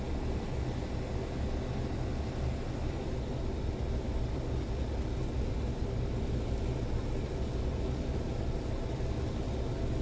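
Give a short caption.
Steady low drone of a semi truck's diesel engine and tyres rolling on a snow-packed highway, heard from inside the cab at cruising speed.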